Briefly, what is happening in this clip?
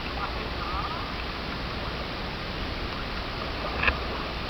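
Steady hiss and low rumble of wind and river water on a kayak-mounted camera.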